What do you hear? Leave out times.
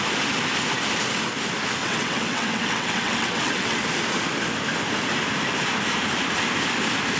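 A train running past close by.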